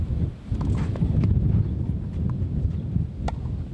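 Tennis ball knocked by rackets and bouncing on a clay court: a few sharp knocks, the loudest about three and a half seconds in, under a heavy rumble of wind on the microphone.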